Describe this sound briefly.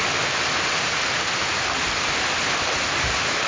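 Steady rain falling on a flat concrete rooftop and splashing into the thin layer of standing water on it.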